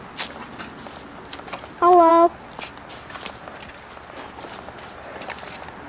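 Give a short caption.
Rustling with scattered footsteps on grass.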